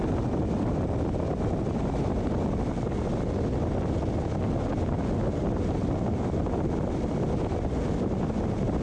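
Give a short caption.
Loud, steady wind and road noise from a moving car, with wind blowing on the microphone.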